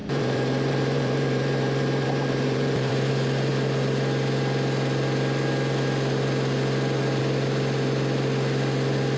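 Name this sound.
sprayer engine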